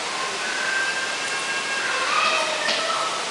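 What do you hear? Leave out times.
Chalk drawing on a blackboard, faint under a steady hiss.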